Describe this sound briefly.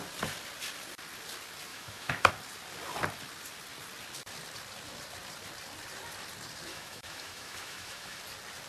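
Wooden pieces handled on a workbench.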